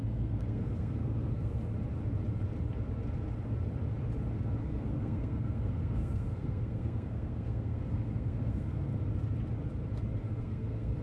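Camper van driving along the road: a steady low drone of engine and road noise.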